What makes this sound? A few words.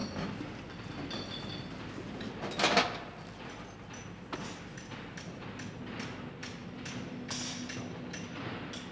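knocks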